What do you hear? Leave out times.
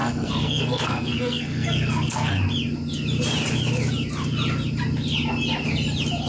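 Chickens clucking, a continuous chatter of many short calls, with a few sharp knocks now and then.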